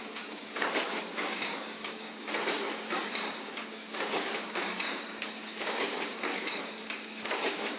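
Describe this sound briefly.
HAFA fully automatic saw blade machine running, fitting saw blades to cartons.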